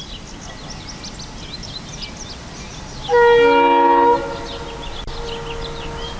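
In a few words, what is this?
train horn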